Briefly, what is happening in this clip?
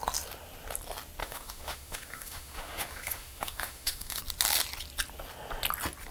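Close-miked eating: chewing and wet mouth sounds with frequent crunchy bites, from fried puri dipped in spicy egg curry gravy. A steady low hum runs underneath.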